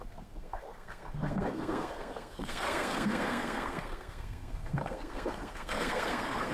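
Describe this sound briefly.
Irregular splashing and sloshing of muddy water as a plastic bucket and a scoop net are dipped and worked through a shallow mud pond, with small knocks and drips between surges.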